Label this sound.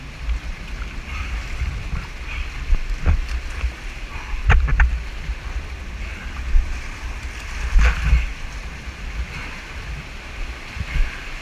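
river rapids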